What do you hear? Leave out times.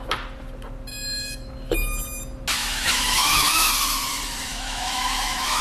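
Battery plug clicking into a brushless BetaFPV Beta85 Pro 2 whoop.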